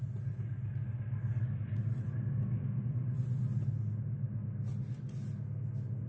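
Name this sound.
rumble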